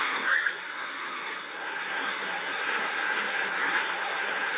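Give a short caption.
Large electric dough mixers running.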